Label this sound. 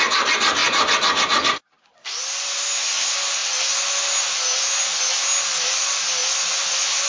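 file and grinder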